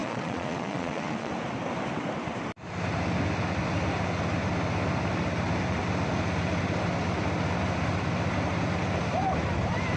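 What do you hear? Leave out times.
River rapids rushing, a steady loud noise.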